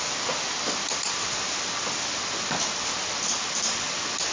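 Sharp clicks of computer mouse buttons over a faint hiss: one click at once, a quick double-click about a second in, a few softer clicks a little past three seconds, and another double-click near the end.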